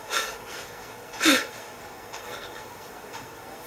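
A man breathing hard, with one short gasp with a falling voice about one and a half seconds in, as he wakes startled.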